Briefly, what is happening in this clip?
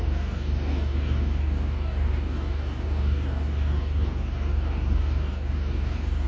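Steady low hum of an idling truck engine.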